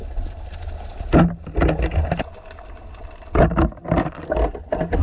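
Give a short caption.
Muffled underwater sound picked up by a camera in its waterproof housing: a steady low rumble of moving water, broken by many short, sharp knocks and clicks at irregular intervals.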